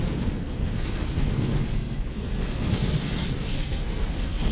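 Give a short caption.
Double-stack intermodal container freight train rolling past at close range: a steady, loud rumble of the cars, with occasional sharper clicks from the wheels.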